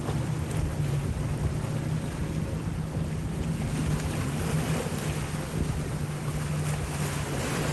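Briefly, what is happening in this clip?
Powerboat engines running at speed: a steady low drone, with rushing water and wind buffeting the microphone.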